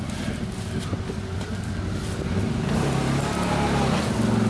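CFMOTO ZForce 1000 side-by-side's 963 cc V-twin engine running under load as it climbs through a rough ditch. Its pitch rises from about three seconds in.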